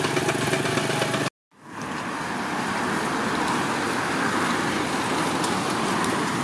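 Steady outdoor background noise with no clear single source. It drops out abruptly about one and a half seconds in and fades back up over the next half second.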